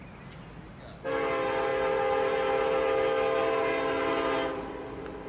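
Diesel locomotive air horn sounding one long blast of about three seconds, a steady chord of several notes, from a train approaching down the line.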